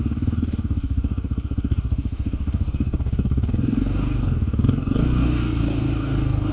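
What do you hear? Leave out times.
Yamaha Raptor 660 quad's single-cylinder four-stroke engine running under way, the revs rising and falling with the throttle.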